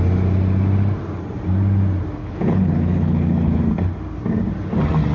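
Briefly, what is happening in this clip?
Cat C15 inline-six diesel of an International 9300 dump truck running under load, heard inside the cab, with the engine sound dropping away briefly several times and coming back at a changed pitch, as with gear changes on an 18-speed transmission.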